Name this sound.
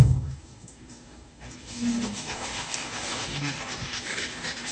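toothbrush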